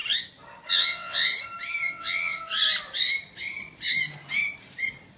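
Red-whiskered bulbul giving short harsh calls over and over, about two a second, while a hand grabs for it inside a small cage: distress calls of a bird being caught.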